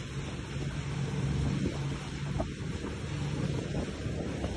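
Motorboat running at speed: a steady engine drone under heavy wind buffeting on the microphone and the rush of water from the wake.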